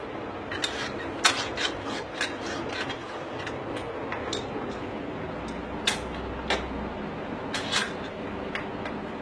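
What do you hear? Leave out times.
Scattered sharp metallic clicks and taps as chrome plumbing fittings are handled and screwed onto wall water points.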